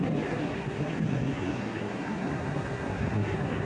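A pause in the speech, filled by a steady, even background noise of an open-air venue with no distinct event.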